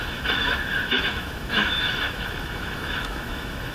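A Silvertone 1704 tube radio being tuned between stations: a low steady hiss of static, with brief faint snatches of signal about a second in and again near two seconds.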